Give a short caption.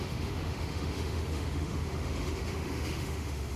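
Caterpillar 320D2 hydraulic excavator's diesel engine running steadily under load while it digs soil and loads it into a dump truck, a continuous low rumble.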